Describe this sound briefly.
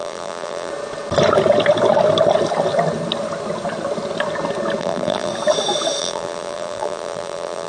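Scuba diver's regulator breathing underwater.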